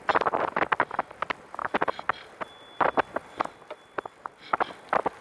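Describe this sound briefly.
A Catrike 700 recumbent trike rolling fast on a paved trail, with a dense, irregular clatter of rattles and clicks from the frame and mounts over the pavement.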